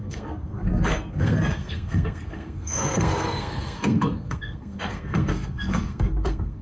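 Irregular footsteps and light knocks as someone steps into slippers on a balcony floor and handles a plastic laundry basket.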